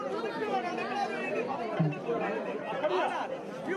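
Several voices talking over one another at once.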